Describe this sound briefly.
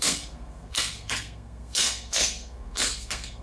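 Palms slapping against forearms and wrists in a Wing Chun pak sao partner drill.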